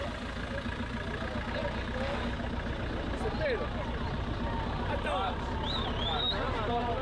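An off-road 4x4's engine running steadily at low revs as the vehicle crawls slowly through soft dirt, with a crowd's voices and shouts over it.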